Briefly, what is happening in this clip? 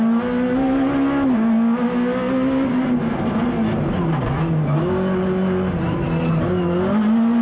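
A Peugeot 106 race car's engine, heard from inside the cockpit, revving hard.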